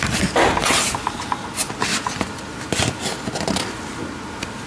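A thin paperback picture book rustling and crinkling as it is handled, turned over and opened, with scattered soft paper clicks from the cover and pages.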